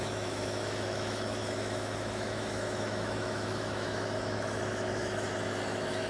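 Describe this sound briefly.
Volvo L70E wheel loader with a front-mounted Øveraasen snowblower running steadily, blowing snow up through its chute into a truck. There is a steady low engine hum under a constant rush of machinery and thrown snow.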